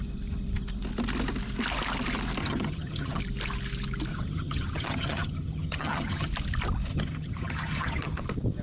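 Shallow seawater splashing and sloshing in irregular bursts as someone wades and works a scoop net through it, over a steady low hum that cuts off near the end.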